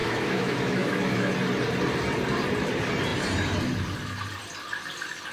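Steady rush of running water, easing off a little about four seconds in.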